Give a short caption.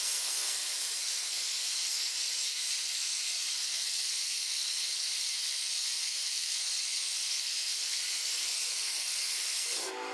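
Compressed air hissing out of a Central Pneumatic air compressor's tank through its opened outlet valve, bleeding the tank pressure down toward the pressure switch's cut-in point.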